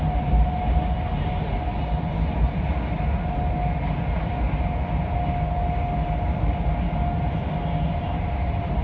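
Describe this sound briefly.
Passenger train running at speed, heard from inside the carriage.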